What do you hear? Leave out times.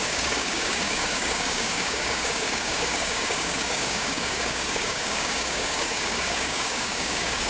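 Small waterfall pouring over a ledge of stacked rocks into a pool: a steady, unbroken rush and splash of falling water.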